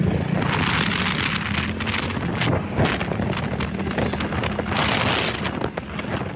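A vehicle engine running steadily on the move, with wind buffeting the microphone in gusts.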